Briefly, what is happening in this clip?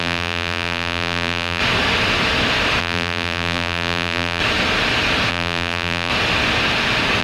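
Steady, even background hiss of room tone with a faint constant hum, with no other sounds.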